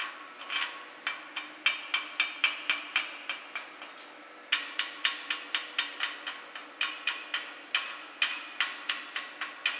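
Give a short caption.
Chipping hammer striking a steel fillet weld to knock the flux slag off a freshly laid flux-cored bead.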